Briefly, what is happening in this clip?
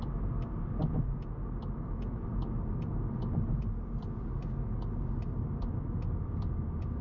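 Cabin sound of a Volkswagen Golf with a 1.5 TSI four-cylinder petrol engine cruising: a steady engine hum under tyre and road rumble.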